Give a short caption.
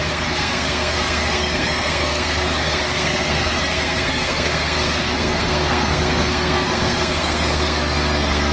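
A large band saw mill running steadily as its blade cuts through a trembesi (rain tree) log: an even, continuous saw and machinery noise with a low motor hum under it.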